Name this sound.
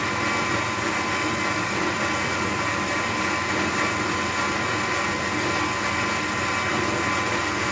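electric motor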